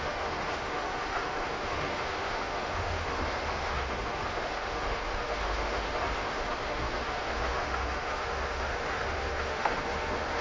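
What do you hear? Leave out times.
Shallow rocky stream running and splashing over boulders: a steady rush of water.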